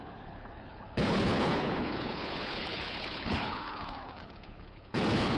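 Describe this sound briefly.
Aerial fireworks shells bursting.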